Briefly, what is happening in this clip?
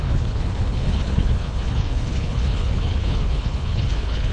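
Steady loud wind rumble on the microphone of a Stromer ST2 speed pedelec at riding speed.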